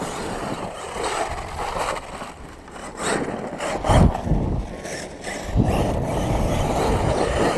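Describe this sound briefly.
Loose gravel crunching and scraping unevenly, with a few sharp knocks.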